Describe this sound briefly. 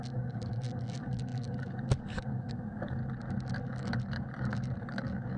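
Bicycle being ridden along a snowy trail: a steady low rumble of tyres and drivetrain, with many small clicks and rattles throughout.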